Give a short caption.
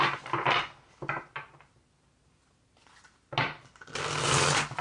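Tarot cards being shuffled and handled.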